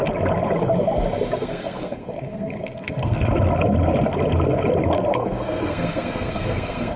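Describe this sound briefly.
Underwater sound picked up by a camera in its waterproof housing.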